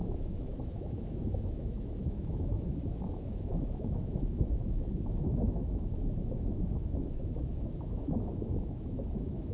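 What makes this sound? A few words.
water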